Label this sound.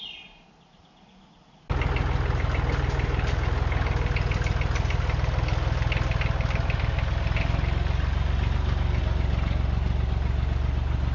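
tractor engine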